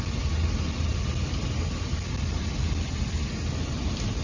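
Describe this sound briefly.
Bus engine and road noise heard from inside the moving bus: a steady low rumble.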